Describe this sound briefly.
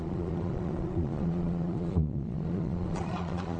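An engine running steadily with a constant drone and hum.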